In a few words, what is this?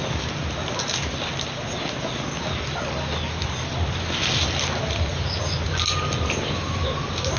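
plastic bag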